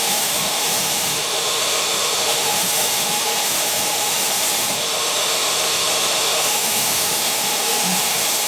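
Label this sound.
power hammer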